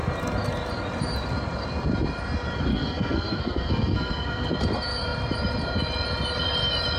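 Approaching MBTA commuter rail train, still out of sight: a steady low rumble with a high, wavering whine over it, growing slowly louder near the end.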